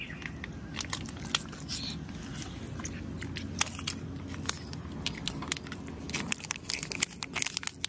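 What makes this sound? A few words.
cat eating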